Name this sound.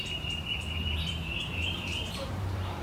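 songbirds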